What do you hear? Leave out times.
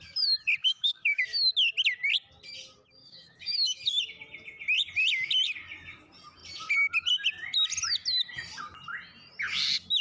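Oriental magpie-robin (kacer) singing: a rapid, varied run of sweeping whistles and chirps in phrases broken by short pauses.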